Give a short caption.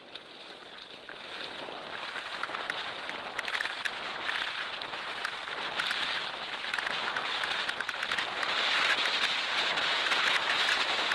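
Skis running fast down a packed snow slope: a dense rushing noise full of crackling scrapes from the ski edges and wind on the microphone, building louder as speed rises.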